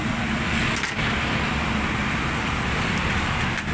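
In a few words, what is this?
engine hum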